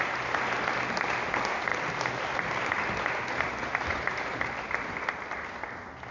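Audience applauding: many hands clapping steadily, fading away near the end.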